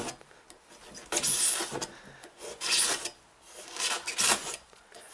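Knife blade drawn along a straight edge through 2-inch foil-faced Super Tuff-R polyiso rigid foam board, scraping in four separate strokes about a second and a half apart: the final passes of a cut made a little deeper each time.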